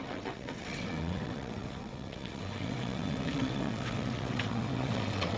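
A vehicle engine running steadily at low revs, a hum that sets in about half a second in and grows stronger about two and a half seconds in. There is a short knock right at the start.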